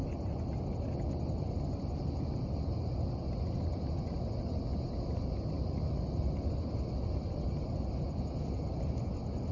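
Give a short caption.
Steady low rumble of wind on the microphone, with a faint, steady chirring of insects above it.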